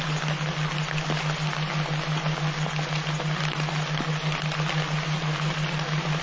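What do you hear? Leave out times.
Subliminal background track: a steady low hum with a fast flutter, under an even hiss scattered with small crackling ticks, like rain falling on a surface.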